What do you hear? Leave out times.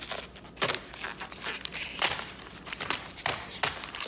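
Foil-wrapped trading card packs crinkling and crackling as a stack of them is pulled from the box, fanned through and handled with gloved hands.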